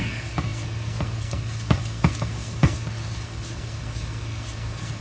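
A paintbrush rubs paint onto a steel truck front-end part, with three sharp taps a little after two seconds in, over a steady low hum.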